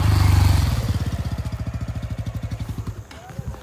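A Bajaj Pulsar N160 motorcycle's single-cylinder engine running close by, loudest in the first second, then fading as the bike moves away, its rapid beat dying out about three seconds in.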